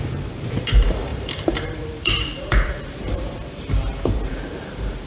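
Scattered light plastic clicks and taps as a small USB charging-cable plug is handled against the plastic casing and ports of a portable electric air pump, with a sharper knock near the end.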